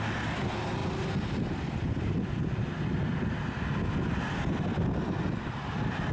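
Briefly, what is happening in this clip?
Highway traffic passing close by at speed: a pickup, cars and a semi-truck, with steady tyre and engine noise.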